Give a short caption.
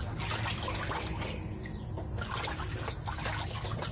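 An American mink swimming in a shallow plastic pool, churning the water in several bursts of splashing.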